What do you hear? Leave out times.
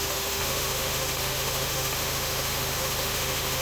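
Kia Sorento's CRDi common-rail diesel four-cylinder idling steadily, heard from over the open engine bay.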